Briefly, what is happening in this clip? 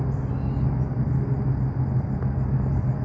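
Insects chirring steadily in marsh vegetation, over a steady low hum.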